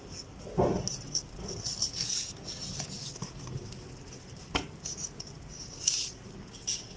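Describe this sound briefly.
Paper being folded and creased by hand: faint rustling and crinkling with a few sharper crackles and soft taps.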